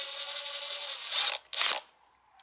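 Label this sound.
power drill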